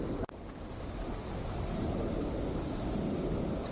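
Steady loud rush of water pouring out of a dam outlet and churning in the pool below. The sound cuts out for an instant about half a second in.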